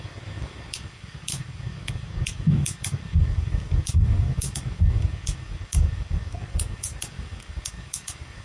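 Irregular sharp metal clicks, about twenty, with a few soft low knocks in the middle. A steel pick is working inside the brass plug of an ASSA Guideline lock cylinder.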